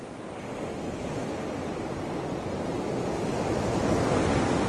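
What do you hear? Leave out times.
Ocean surf: waves breaking and washing up the beach one after another.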